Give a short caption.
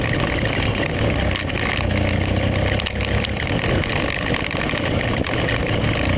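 Off-road vehicle engine running under changing throttle, with steady wind and road noise from riding over a dirt and gravel track.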